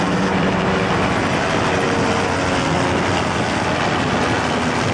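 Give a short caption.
Surf breaking and washing up the beach, with wind buffeting the microphone and the sound swelling and easing with the waves.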